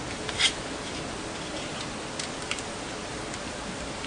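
A handful of faint clicks from the buttons and control dial of a Canon EOS Rebel SL2 DSLR being pressed and turned, over near-silent room tone; the sharpest click comes about half a second in.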